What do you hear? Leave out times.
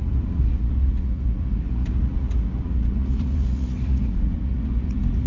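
Inside the cabin of a 2022 Mitsubishi Xpander CVT pulling uphill in the transmission's Ds mode: a steady low engine hum over tyre and road rumble.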